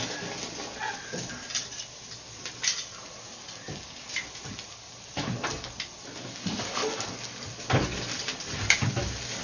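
Pork rack sizzling on a grill grate over a charcoal and wood fire, with scattered crackles and pops as dripping fat feeds the flames into flare-ups.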